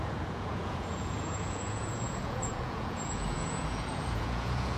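Steady urban traffic noise, a constant hum of road vehicles, with a low rumble swelling near the end.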